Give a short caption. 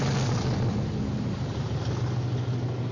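Class 50 diesel-electric locomotive with its English Electric 16-cylinder engine under power as the train approaches and passes.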